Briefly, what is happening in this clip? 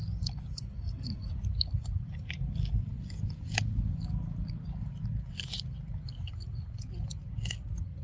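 Macaques biting and chewing kernels off a cob of sweetcorn: irregular crisp clicks and crunches, a few louder ones standing out.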